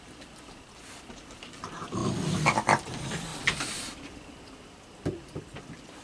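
Raccoons feeding, one letting out a rough growl lasting about two seconds in the middle, with a few sharp clicks. A single faint click follows a couple of seconds later.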